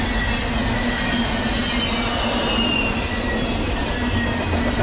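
Double-stack intermodal container cars rolling past: a steady, loud rumble of steel wheels on rail, with thin, faint high-pitched wheel squeals over it.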